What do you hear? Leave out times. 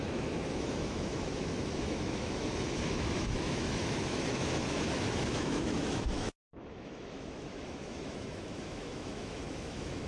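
Ocean surf breaking and washing over the rocks of a jetty, a steady rushing noise with wind buffeting the microphone.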